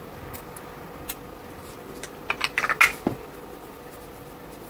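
Small cosmetic container being handled: a quick run of light clicks and taps about two and a half seconds in, ending in one sharp click, with quiet room tone either side.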